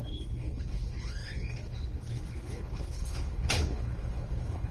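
Indoor room tone with a steady low hum, a quick run of short high squeaky chirps about one and a half seconds in, and one sharp knock a little before four seconds.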